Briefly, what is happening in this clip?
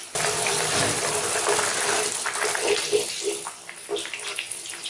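Chili-tomato sambal sizzling and bubbling in a small nonstick frying pan, with clicks and scrapes of a wooden spatula.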